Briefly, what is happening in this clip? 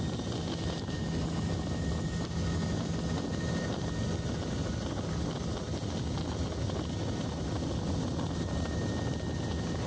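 Helicopter in flight heard from inside the cabin: a loud, steady drone of engine and rotor.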